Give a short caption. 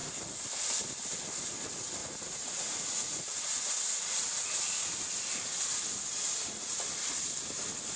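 Steam locomotives hissing loudly and steadily as steam blows off.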